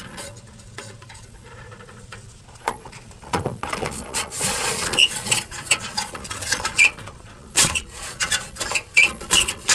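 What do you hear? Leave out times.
Irregular metallic scraping, rubbing and clicking inside an air handler's squirrel-cage blower housing as the unplugged blower wheel is handled by hand, checking what is rubbing; something is caught in the wheel.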